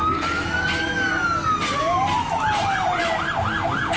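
Emergency-vehicle sirens sounding together: one wails, rising to a peak about a second in and then falling slowly, while another starts a fast yelp, about four cycles a second, partway through. A low engine hum runs beneath.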